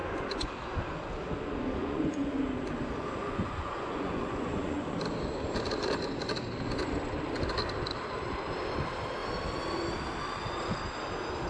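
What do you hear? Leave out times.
Wind rushing over the body-mounted microphone and tyre rumble from a Zero 10x electric scooter riding at speed, with a few sharp knocks from bumps in the road.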